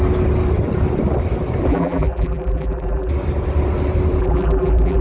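Ship's engines and deck machinery running on a vessel underway: a steady low rumble with a constant hum, and wind buffeting the microphone. A short louder sound rises above it about two seconds in.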